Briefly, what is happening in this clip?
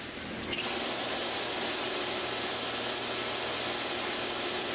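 Enco 6-inch by 48-inch belt sander running steadily: an electric motor hum under a continuous hiss from the moving belt.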